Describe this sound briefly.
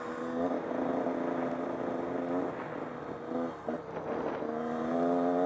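Honda CR125 two-stroke dirt bike engine under way, heard from the rider's helmet.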